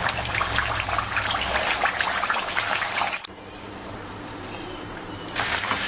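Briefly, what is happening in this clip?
Chicken curry gravy bubbling and sizzling in a wok, a steady hiss full of small pops.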